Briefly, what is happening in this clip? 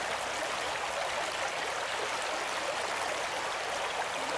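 Partly frozen stream flowing between snow banks and shelf ice.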